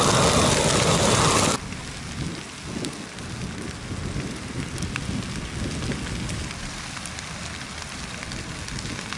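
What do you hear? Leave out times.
Large brushwood bonfire burning.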